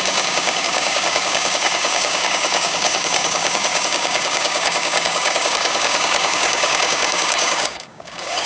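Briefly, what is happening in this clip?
Frister & Rossmann Model 503 electric sewing machine running.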